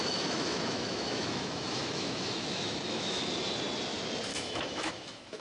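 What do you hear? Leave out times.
Jet airliner passing low overhead on landing approach.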